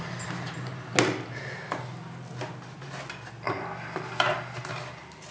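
Wooden back panel of an old home theatre speaker cabinet being worked loose and lifted off by hand: several sharp knocks and scrapes of wood, the loudest about a second in.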